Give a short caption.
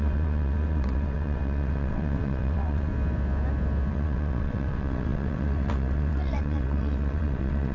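Airbus A319 cabin noise while climbing out: a steady, loud low rumble of the jet engines and airflow, with several steady whining tones over it.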